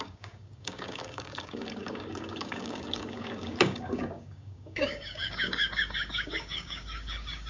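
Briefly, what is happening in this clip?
Water running from a water dispenser's tap, kept flowing by a cat pressing the push-paddle with its paws, with a few sharp clicks.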